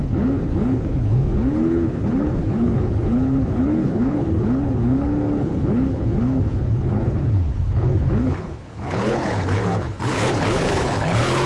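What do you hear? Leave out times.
Racing jet boat's engine at high revs, heard from on board, its pitch swinging rapidly up and down as the throttle is worked.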